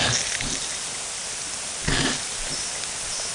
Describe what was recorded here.
contact microphones placed on the pontoon bridge